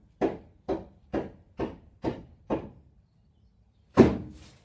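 Footsteps on the floor of a truck's box body, about two steps a second, then a pause and a single loud thump about four seconds in.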